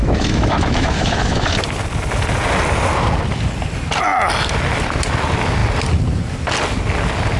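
Wind buffeting the microphone on a mountain bike riding down a trail, with sharp clicks and knocks from the bike over rough ground and a brief high-pitched squeal about four seconds in.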